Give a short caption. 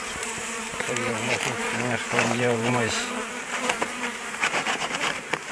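Honeybees buzzing close by, the buzz swelling and bending up and down in pitch as they fly past, while the comb of a wild hive is being cut out.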